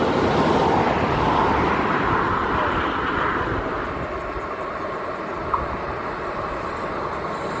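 Rumble and rail noise of a freight train on an electrified line: it eases off in the middle and builds again over the last few seconds as an electric locomotive hauling tank wagons approaches.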